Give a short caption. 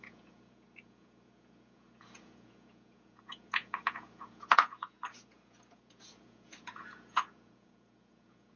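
Handling sounds of soldering repair work on a flashlight's LED board: scattered small clicks, taps and scrapes of a soldering gun, needle-nose pliers and wires on a workbench mat.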